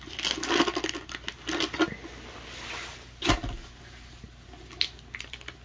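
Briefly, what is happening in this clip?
Clear plastic sleeve crinkling and rustling as a rolled set of posters is slid out of it, in irregular crackles and clicks.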